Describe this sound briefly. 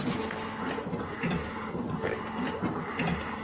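Epson EcoTank ET-8550 inkjet printer printing a large photo: the printhead carriage shuttles across the page in a faint, regular rhythm of passes.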